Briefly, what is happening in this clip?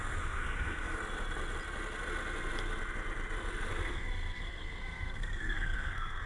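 Electric motor and rotor whine of a GT Model QS8006 remote-control helicopter.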